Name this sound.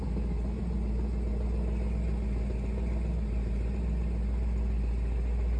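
truck engine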